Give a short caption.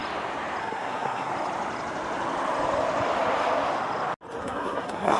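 Outdoor road-traffic noise.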